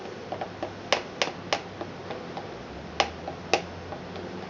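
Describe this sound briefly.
A spatula scraping and tapping against the inside of a plastic pouring cup, making a run of irregular sharp clicks and ticks, as the last of the thickening cold-process soap batter is scraped out.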